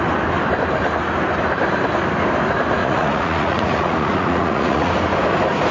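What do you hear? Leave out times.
Tank cars of a long, heavy freight train rolling past fast: a steady loud rumble and rattle of steel wheels, with clickety-clack as the wheels pound over a rail joint. The rail is poorly repaired, its temporary welds failing and the rail flexing over the ties.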